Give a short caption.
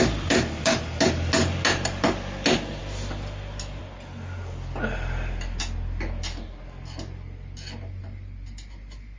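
Hammer blows on a screwdriver used as a drift, knocking the old, notched steering-head bearing race out of a BMW F800GS frame.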